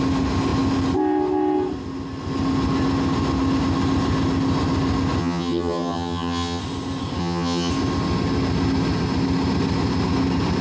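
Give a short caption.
A GE P42DC diesel locomotive idling close by with a steady hum, while a freight train rolls past on the adjacent track with a continuous rumble.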